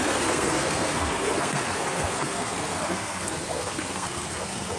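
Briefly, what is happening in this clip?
Shallow rocky mountain stream running over stones.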